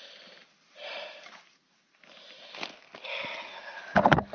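A man breathing hard, with long noisy breaths in and out, winded from digging out a gold nugget. A few loud knocks come near the end.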